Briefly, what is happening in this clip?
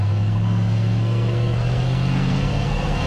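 Pickup truck engine and exhaust heard from a camera under the rear bumper while driving.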